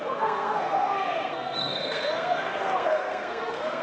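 Coaches and spectators shouting over one another during a wrestling bout, with a few dull thuds of the wrestlers on the mat.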